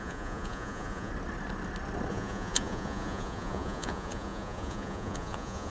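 Steady street traffic noise from a queue of cars in slow town-centre traffic, with a few faint clicks and one sharp click about two and a half seconds in.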